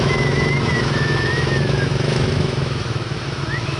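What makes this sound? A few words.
motorbike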